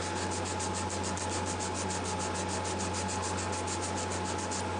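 220-grit adhesive-backed sandpaper on a thin plexiglass block, rubbed back and forth over lacquer filler on a guitar's finish: a quick, even rhythm of short rasping strokes. The filler is being levelled smooth.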